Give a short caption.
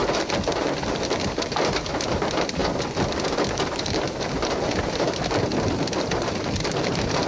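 Rain falling, with many individual drops striking close to the microphone.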